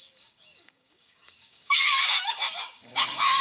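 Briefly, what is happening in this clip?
Stray dogs fighting.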